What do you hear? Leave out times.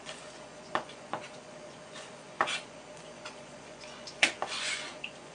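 Kitchen knife and hands working a conger eel on a wooden cutting board: scattered taps and knocks on the board with a few short scraping and rubbing passages.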